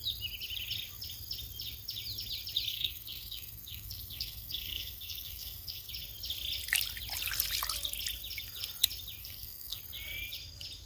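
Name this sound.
water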